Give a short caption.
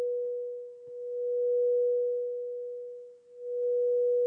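Frosted quartz crystal singing bowl ringing on after the mallet has left it.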